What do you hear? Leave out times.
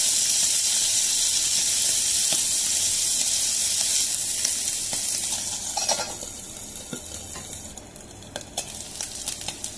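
Masala-coated anchovies shallow-frying in oil in a pan over a medium flame, sizzling steadily while metal tongs turn them with occasional clicks.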